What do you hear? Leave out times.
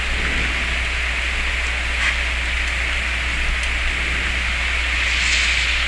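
Steady hiss with a low hum underneath: the recording's background noise, unchanging, with no other sound.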